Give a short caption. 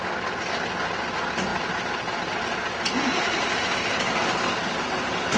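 Scania 164 V8 timber lorry diesels running at idle, with a few knocks.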